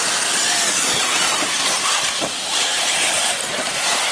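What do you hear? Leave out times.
Several radio-controlled model race cars running flat out around the circuit, their small motors giving a steady high-pitched whine that wavers up and down as they accelerate and brake.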